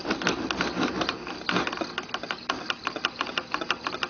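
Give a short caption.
Homemade Stirling engine fan (soup-can displacer, brass-tube piston, coat-hanger crank) running.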